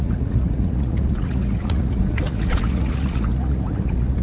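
Wind rumbling steadily on an action-camera microphone over water lapping at a plastic kayak hull, with a few sharp ticks and splashes about one and a half to two and a half seconds in as a small fish is reeled up to the surface.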